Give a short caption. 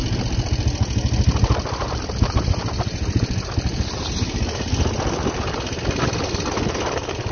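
Quad bike engine running steadily as the bike is driven along.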